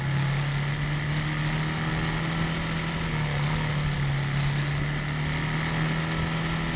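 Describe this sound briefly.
Motorcycle engine running under load on an uphill climb.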